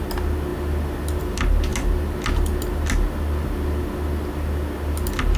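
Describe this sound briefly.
Computer keyboard keys being pressed in scattered small clusters of clicks: someone trying keys, such as the Ctrl keys, to release the mouse from a virtual machine. A steady low hum runs underneath.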